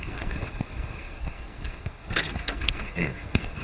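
Handling noise as a hooked bass is lifted out of the water and into an aluminum boat on the fishing line. A cluster of sharp clicks and knocks comes about two to three and a half seconds in.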